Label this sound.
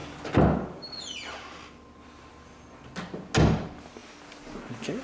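thump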